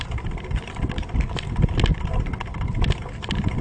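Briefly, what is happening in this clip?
Bicycle rolling over a rough dirt and sand path.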